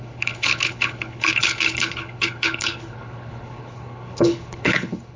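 Small hard objects being handled and clattering: a quick run of light clicks and rattles lasting a couple of seconds, then two sharp knocks about half a second apart near the end.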